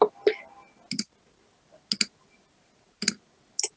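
Computer mouse clicking: a handful of short, soft clicks spread over a few seconds, some in quick pairs, with little else between them.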